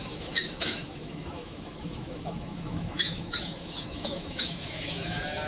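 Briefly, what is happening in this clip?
Metal spatula scraping and clanking against a wok as noodles and bean sprouts are stir-fried over high heat. Many quick clicks and scrapes sit over a steady hiss of sizzling.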